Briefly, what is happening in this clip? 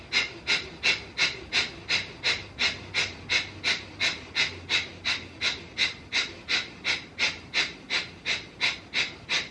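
Breath of fire yoga breathing.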